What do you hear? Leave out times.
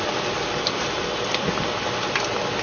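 Breaded pork cutlet (tonkatsu) deep-frying in hot oil at 180 °C: a steady sizzle of bubbling oil with a few small crackles scattered through it.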